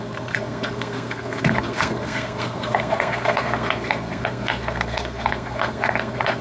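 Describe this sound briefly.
Irregular light plastic clicks and taps as the switch and control sticks of an Air Hogs infrared toy transmitter are worked by hand, over a faint steady hum.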